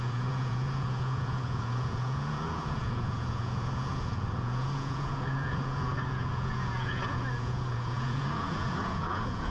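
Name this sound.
jet ski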